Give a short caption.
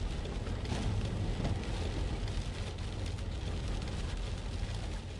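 Rain pattering on a car's windshield and roof, heard from inside the cabin, over the steady low rumble of the car driving on a wet road.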